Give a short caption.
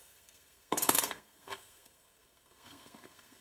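A steel combination square and pencil handled on a plywood board.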